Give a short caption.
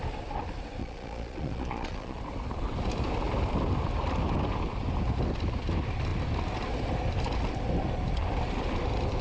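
Wind buffeting the microphone and a mountain bike rolling fast down a rough trail, a steady rush of noise.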